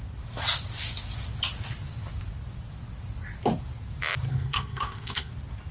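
Light metallic clicks and clinks of a bolt being handled and threaded by hand into the centre of a mud motor transmission's pulley, a few scattered early and a quick run of them in the second half, over a low steady shop hum.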